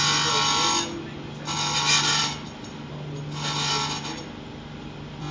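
Profile grinder's wheel grinding a high-speed tool steel cutter blade, copying a template, in three separate passes of about a second each over a steady low hum.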